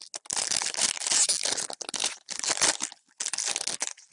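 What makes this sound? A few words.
card pack wrapper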